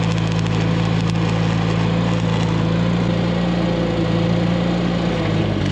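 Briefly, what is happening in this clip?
A small engine runs steadily over a constant crackling hiss.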